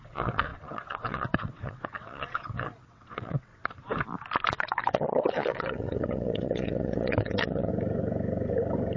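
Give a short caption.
Irregular splashing and knocking at the sea surface.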